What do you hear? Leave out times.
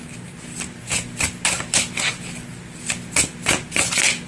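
A tarot deck being shuffled hand to hand in an overhand shuffle: an irregular run of soft, quick card slaps and flicks, coming in small clusters.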